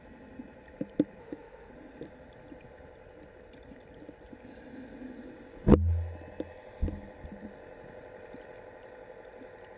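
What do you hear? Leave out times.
Underwater ambience with the steady hum of a boat's engine carried through the water.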